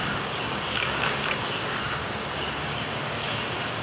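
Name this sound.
camera shutter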